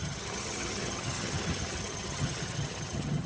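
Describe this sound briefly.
Domestic sewing machine running steadily as it stitches a pleat into cotton trouser fabric.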